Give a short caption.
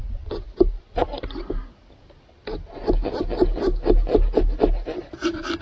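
Small pumpkin-carving saw rasping back and forth through raw pumpkin flesh.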